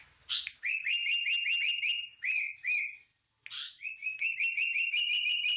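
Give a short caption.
Sooty-headed bulbul calling.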